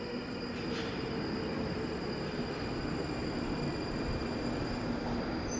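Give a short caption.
London Underground Northern line 1995 Tube Stock train pulling into a deep-level tube platform, its rumble growing steadily louder as it comes alongside, with a thin steady high whine over it.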